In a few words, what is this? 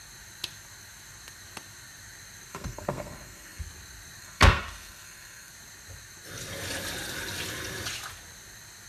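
water tap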